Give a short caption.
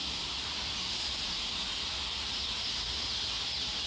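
Steady outdoor street ambience: an even hiss over a low traffic rumble.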